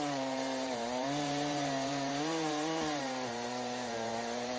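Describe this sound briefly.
ECHO Timber Wolf CS-590 two-stroke chainsaw idling.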